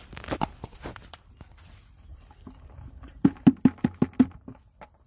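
Hand smacking the bottom of an upturned plastic bucket, about six quick knocks in just over a second, to shake the last prawns out onto the pile. Lighter rustling and clicks come earlier.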